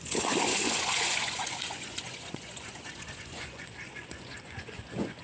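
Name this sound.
ducks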